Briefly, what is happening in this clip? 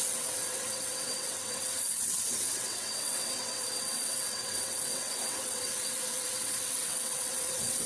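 Numatic James cylinder vacuum cleaner running steadily with a constant motor whine, its 160 floor tool sucking sand and fluff off a carpet.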